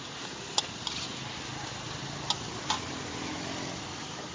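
A metal ladle clinking and scraping against a steel wok as noodles are stir-fried: half a dozen sharp, irregular clinks over a steady hiss.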